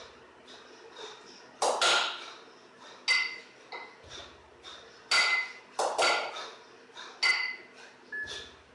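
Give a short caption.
A pair of 12 kg competition kettlebells clanking and clinking against each other with a ringing metallic tone, over and over through two-arm long cycle reps.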